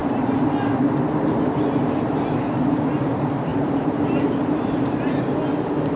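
Indistinct, distant voices from a group of players gathered in a huddle, over a steady low background hum.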